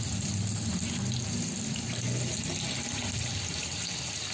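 Garlic cloves sizzling in hot oil for a tempering (baghar): a steady hiss with a few faint pops.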